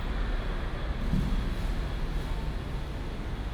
Sec., Xitun Rd., 台中市西屯區西墩里 - Under the highway
Traffic sound, Under the highway
Taichung City, Taiwan, March 2017